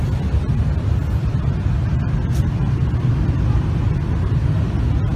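Steady low rumble of city road traffic, with no single vehicle standing out.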